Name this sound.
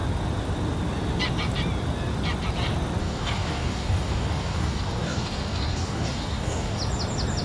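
goose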